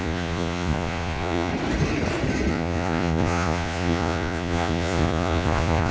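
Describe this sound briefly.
Freight cars of a long train rolling past, a steady rumble from the wheels with scattered knocks and clacks as they cross the rail joints.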